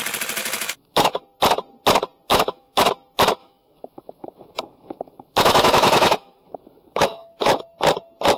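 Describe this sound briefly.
Airsoft guns firing in turn: a Tokyo Marui MP7 gas blowback gun fires about five single shots.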